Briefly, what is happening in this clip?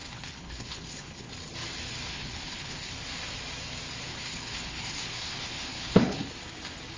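Rice and soy sauce frying in a deep pan, a steady sizzle as it is stirred and turned with a spatula and tongs.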